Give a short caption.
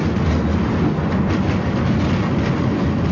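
Tram running on its rails, heard from inside the car, with the clatter of its wheels over the rail joints.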